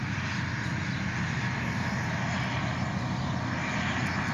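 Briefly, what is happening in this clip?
Case IH combine harvester and its grain-cart tractor droning steadily across the field while harvesting corn, heard from a distance as an even engine hum.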